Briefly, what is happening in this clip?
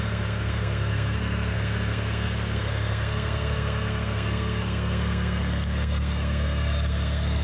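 Mitsubishi GTO's twin-turbo DOHC V6 idling steadily with a persistent high whine that new intake manifold gaskets have not cured. The owner had taken the whine for a boost leak.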